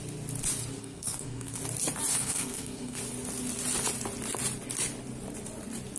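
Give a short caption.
Clear plastic shrink-wrap being torn open and peeled off a paperback book: irregular crinkling and crackling, with a few sharper, louder rips.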